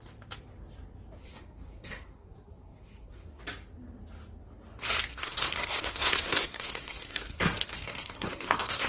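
Clear plastic parts bag crinkling loudly for about four and a half seconds as hands handle it and rummage the components inside, starting about halfway through. Before it there are a few faint light clicks.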